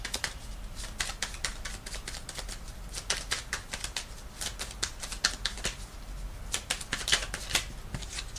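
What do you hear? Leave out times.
Tarot deck being shuffled by hand: a quick, uneven run of sharp card clicks and flicks.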